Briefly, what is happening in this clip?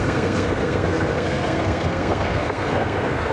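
A train passing close by, its railcars rolling past with a steady rumble and wheels clattering on the rails.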